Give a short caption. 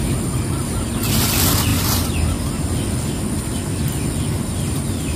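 Streamside outdoor ambience.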